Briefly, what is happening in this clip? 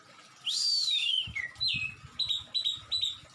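Oriental magpie-robin singing in a fired-up, aggressive state.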